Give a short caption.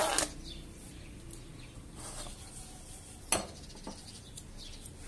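Sliced bell peppers tipped into a hot oiled frying pan.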